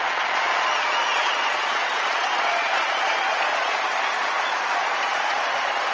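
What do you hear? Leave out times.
Large audience applauding steadily.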